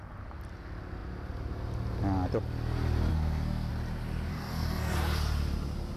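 A motor vehicle passing on the road close by: its low engine drone builds over the first few seconds and then holds.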